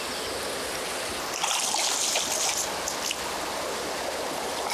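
Steady rush of a fast, turbulent creek. About one and a half seconds in comes a burst of splashing at the surface as a hooked trout is brought to hand.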